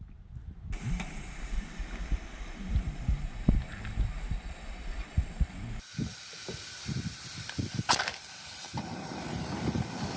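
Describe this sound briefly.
Camp cooking sounds in several short cuts.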